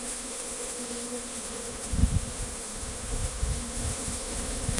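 Many Africanized honeybees buzzing steadily as they forage for pollen on licuri palm flowers, an even low hum. A brief low rumble comes about two seconds in.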